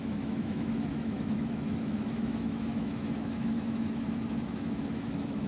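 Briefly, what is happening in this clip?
Combine harvester running steadily: an even engine drone with a strong, unchanging low hum.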